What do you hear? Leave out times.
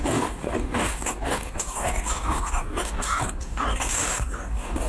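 Foam ice being bitten and chewed close to a clip-on microphone: dense, irregular crisp crunches, one after another.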